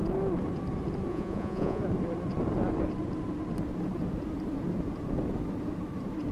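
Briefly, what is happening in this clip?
Loud wind buffeting on the microphone over the steady whine of a chain-drive electric bicycle motor pulling up a steep dirt hill.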